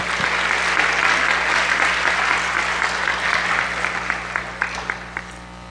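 Audience applauding, with distinct claps at an even beat of about four a second, dying away toward the end.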